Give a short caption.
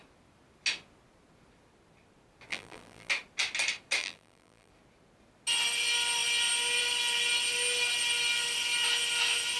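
A few scattered sharp clicks and knocks.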